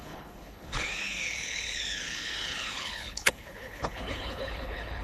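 Okuma Citrix baitcasting reel's spool spinning out during a cast. A sharp click starts a high whine that falls in pitch for about two seconds as the spool slows, and a second sharp click comes about half a second after it stops. A low rumble builds near the end.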